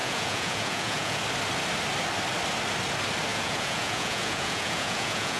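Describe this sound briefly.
Heavy rain falling steadily.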